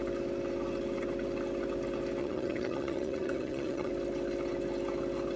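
Steady hum of aquarium pumps with a faint trickle of water, from a tank filtered through a sump and air-driven sponge filters.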